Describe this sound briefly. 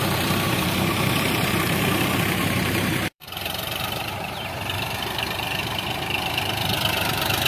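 Sonalika DI 745 tractor's diesel engine running steadily under load while its rear rotavator tills the soil.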